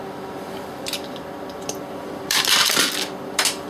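Small plastic Lego pieces clicking as they are pried apart by hand and mouth. A few faint ticks come first, then a quick cluster of sharper clicks about two and a half seconds in and another click or two near the end.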